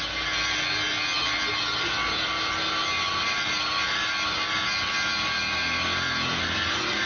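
Electric angle grinder with an abrasive disc grinding steel gear teeth on a helical pinion shaft, running steadily under load.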